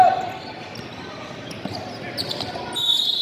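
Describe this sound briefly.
Basketball game sounds in an echoing gym: a ball bouncing on the hardwood court under the steady hubbub of spectators and players talking and calling out, with a few louder shouts.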